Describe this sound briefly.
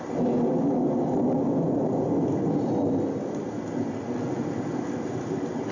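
Loud, steady noise soundscape played over the performance's speakers from a laptop.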